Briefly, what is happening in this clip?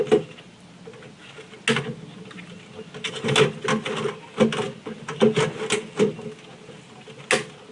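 Wire clippers snipping and working the small metal clips that hold a DVD player's circuit board, with sharp clicks and clacks of the board and the sheet-metal chassis being handled.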